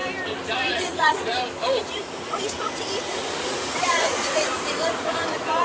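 Indistinct voices of several people talking over one another, with no single clear speaker, over a faint steady hum.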